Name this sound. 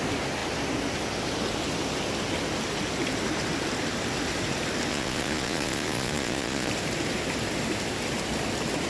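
waterfall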